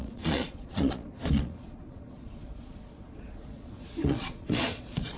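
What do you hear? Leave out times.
Knife work on a wooden cutting board: scattered knocks and scraping strokes.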